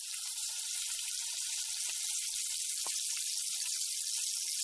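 Sliced pork belly sizzling on a tabletop Korean barbecue grill plate: a steady high hiss with scattered small crackles, growing slightly louder.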